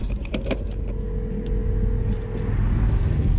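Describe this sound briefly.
Steady engine and road rumble inside a moving SUV's cabin.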